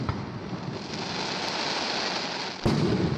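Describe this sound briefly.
Aerial firework shells bursting overhead, with three sharp bangs.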